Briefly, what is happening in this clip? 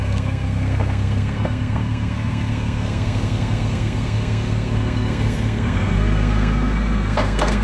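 IHI 28J mini excavator's diesel engine running steadily.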